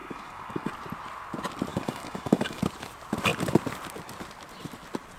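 Hoofbeats of a horse cantering on sand arena footing: a run of dull thuds in quick groups, loudest from about two to three and a half seconds in as the horse passes close.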